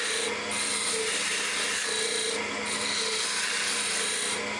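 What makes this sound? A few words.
wood lathe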